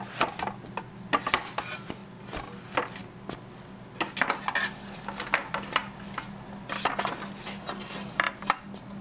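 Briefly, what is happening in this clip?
Kitchen work sounds: scattered clatter and clinks of metal pans and utensils over a steady low hum.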